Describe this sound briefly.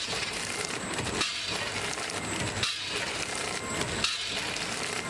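Soonpack 320A granule packing machine running on peanuts: a steady crackling clatter of nuts pouring through the cup filler and plastic film working.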